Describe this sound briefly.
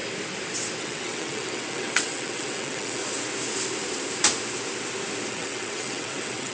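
Steady hum inside an R142 subway car held during a delay, with its ventilation running.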